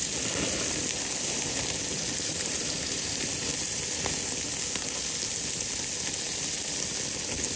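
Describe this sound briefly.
Bacon and chops sizzling on a hot grill grate: a steady hiss with a few small pops.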